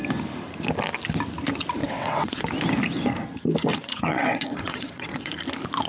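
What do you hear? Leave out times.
Close-miked eating of spicy ramyeon: a spoon scooping and dripping the broth, with slurping and chewing of the noodles.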